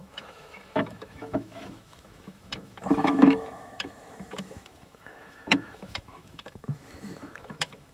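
Hand wrenches clicking and clinking on metal as the hydraulic pump's mounting bolts are loosened, with a louder scraping sound about three seconds in.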